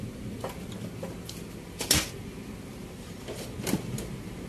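Thin plastic diffuser and optical sheets of an LED TV backlight being handled and lifted off the panel: a few sharp clicks and crackles of flexing film, the loudest about two seconds in, over a low steady hum.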